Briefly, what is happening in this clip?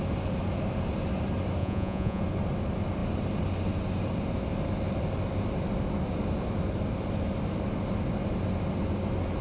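Propeller airplane's engine and propeller droning steadily, heard from inside the cockpit on approach to landing.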